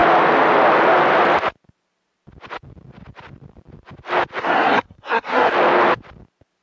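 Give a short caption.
A CB radio receiver on channel 28 (27.285 MHz) breaking squelch on static.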